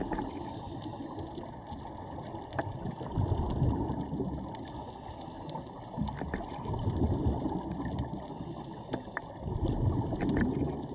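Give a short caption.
Scuba divers' regulator exhaust bubbles gurgling, heard underwater.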